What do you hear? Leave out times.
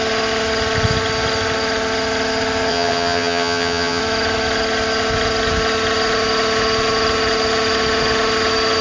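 Electric 700-size radio-controlled model helicopter flying, its brushless motor and rotors giving a steady, even whine made of several held tones.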